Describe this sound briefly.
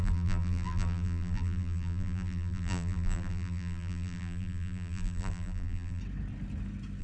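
Zamyad pickup truck's engine running as it drives away over a gravel track. The hum fades steadily as the truck pulls off, with a few short clicks and rattles along the way.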